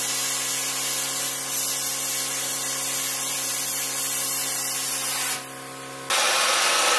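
Handheld plasma cutter cutting a small steel bracket: a steady hiss of arc and air over an electrical hum. About six seconds in, the hum stops and a louder rush of air follows.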